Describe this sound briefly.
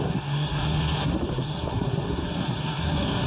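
East Midlands Trains Class 222 Meridian diesel multiple unit departing, its underfloor diesel engines running under load.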